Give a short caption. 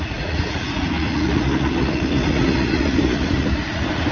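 Freight train of bogie hopper wagons, hauled by a Class 66 diesel, rolling past at speed, wheels rumbling on the rails.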